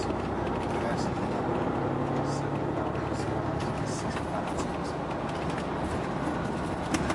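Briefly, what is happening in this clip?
Inside the passenger cabin of a moving 2011 Prevost X345 coach: its Volvo D13 inline-six diesel engine drones steadily under road and tyre noise, with scattered light clicks and rattles.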